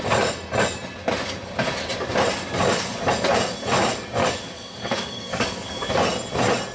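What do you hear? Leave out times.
Freight train of tank cars rolling over a railroad diamond crossing: the wheels strike the crossing rails in a string of loud, rapid clacks.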